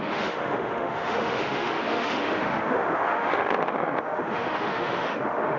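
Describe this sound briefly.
Airflow rushing over the microphone of a camera worn in paraglider flight, buffeting unevenly.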